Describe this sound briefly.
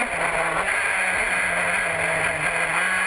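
Vortex 125cc two-stroke engine of a KZ2 gearbox kart at racing speed, heard onboard.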